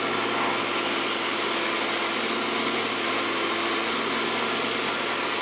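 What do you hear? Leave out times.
Small benchtop wood lathe running steadily while a hand-held turning tool cuts the spinning wooden blank: a continuous scraping of the cut over the motor's whine.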